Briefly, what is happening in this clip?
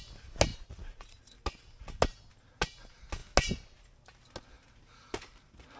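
Irregular sharp thumps and slaps of a large inflated rubber ball being hit by hand and bouncing on a trampoline mat, some strikes much louder than others.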